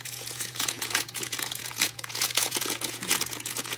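Trading-card pack wrappers and cards being handled, making a continuous irregular crinkling and crackling.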